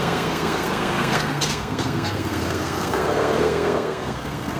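Steady street noise with road traffic, and a few sharp clicks about one and a half seconds in and again near the end.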